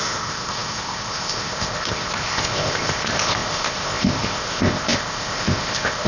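Black Shiba Inu puppy chewing a plush toy: faint, irregular little clicks and soft rustles over a quiet room, the loudest about five seconds in.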